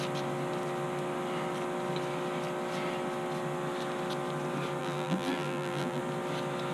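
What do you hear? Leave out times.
Steady machine hum made of several fixed tones, with a few faint scattered clicks.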